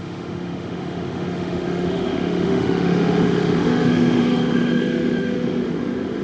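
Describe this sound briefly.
An engine passing by.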